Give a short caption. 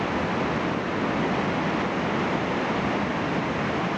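Lava Falls, a big Colorado River rapid running at about 16,600 cfs, gives a steady, loud rush of whitewater.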